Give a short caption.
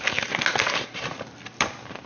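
Paper sticker sheets rustling and crinkling as stickers are peeled off their backing and pressed onto a notebook page: irregular scrapes and taps.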